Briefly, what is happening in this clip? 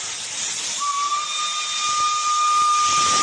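Heritage-style steam locomotive venting steam with a loud hiss.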